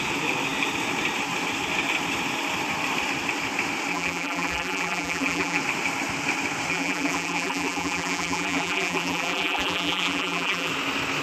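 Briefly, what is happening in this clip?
Heavy truck engine idling steadily, its pitch dipping and recovering slightly a few times.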